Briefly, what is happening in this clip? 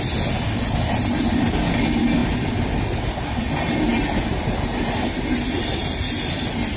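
Indian Railways LHB passenger coaches of an express rolling past at speed.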